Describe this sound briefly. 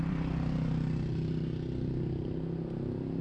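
Steady rush of wind and wet-road noise on a bicycle-mounted camera.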